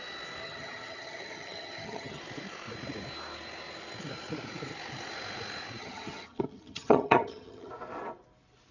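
Heat gun running with a steady fan hiss and a high whine while shrinking adhesive-lined heat-shrink tubing onto a metal shackle. It cuts off about six and a half seconds in, and a few loud knocks follow.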